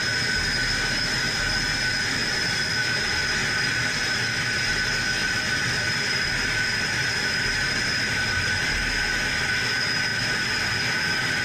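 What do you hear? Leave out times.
Compressed air hissing loudly and steadily through a hyperbaric decompression chamber's valves, with two steady whistling tones over the rush.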